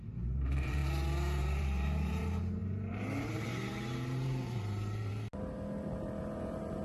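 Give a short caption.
Performance cars accelerating hard at full throttle.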